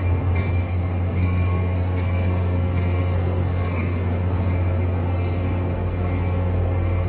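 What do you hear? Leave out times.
An EMD F40PH-3C diesel locomotive running with a steady low drone.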